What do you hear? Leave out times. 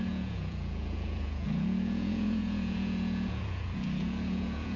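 Polaris Scrambler 1000 ATV engine under way.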